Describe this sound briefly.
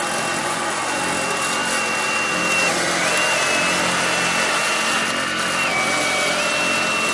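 Radio-controlled scale model Liebherr 576 wheel loader driving in sand: a steady motor hum with a high whine that steps up and down in pitch several times.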